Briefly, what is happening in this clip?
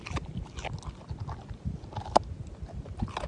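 An English Setter chewing a raw carrot: quiet, continual chewing broken by several sharp, louder crunches as it bites off pieces.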